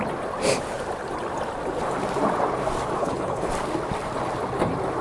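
Small aluminium fishing boat moving slowly across a lake: water swishing along the hull and wind on the microphone, under a faint, low, steady hum. One sharp click comes less than a second in.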